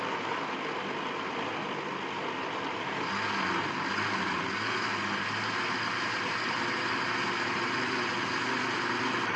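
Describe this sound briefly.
Countertop electric blender running at full speed, pureeing whole red grapes with no water added.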